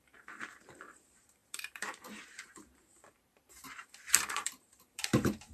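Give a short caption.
Handling noise from a small plastic speaker-wire-to-RCA adapter and its cables: irregular clicks, rustles and scrapes as wires and plugs are fitted.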